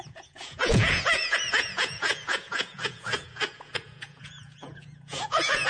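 A woman laughing in quick repeated bursts: a long fit starting about half a second in that trails off, then a fresh burst near the end.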